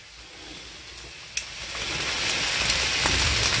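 Bacon rashers and pork sausages sizzling on an electric griddle plate, a steady hiss of frying fat with a few sharp pops. The sizzle fades up over the first couple of seconds.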